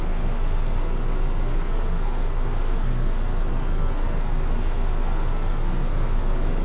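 Isuzu city bus engine idling steadily while the bus stands at an intersection, a constant low rumble heard from inside the cabin at the front.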